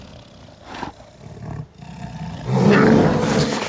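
Bear growling: quieter low grumbles in the first two seconds, then a loud, low growl lasting about a second near the end.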